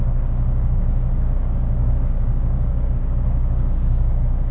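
Cummins X15 diesel of a Kenworth T880 heavy-haul truck running with a steady low drone, heard from inside the cab. A single sharp click sounds near the end.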